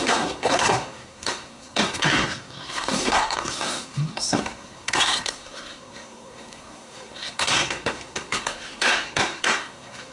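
Paper-craft tools and materials handled on a tabletop: clusters of sharp taps and clicks, a few seconds apart, with quieter rustling between, as glitter is added over glue.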